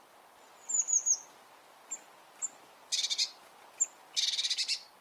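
Eurasian blue tit calling: a quick run of thin, high falling notes, a few single high chips, then two short buzzy rattles a little over a second apart.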